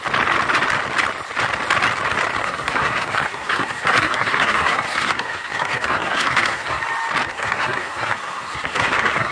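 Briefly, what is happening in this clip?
Passenger train running at speed, heard from an open coach doorway: a steady rushing rumble of wheels on the rails, with wind buffeting the microphone in uneven surges.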